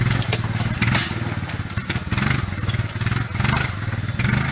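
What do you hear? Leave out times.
Utility ATV engine running at low revs with a steady, pulsing chug as the quad crawls through a muddy ditch.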